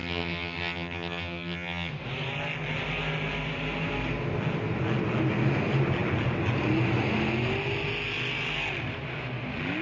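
Monster truck engines revving over a dense, steady din, their pitch rising and falling several times; the din eases off near the end.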